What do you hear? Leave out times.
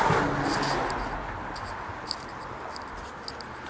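Footsteps and clicks from a handheld phone while walking through an indoor hallway.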